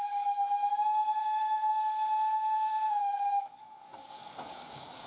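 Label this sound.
steam whistle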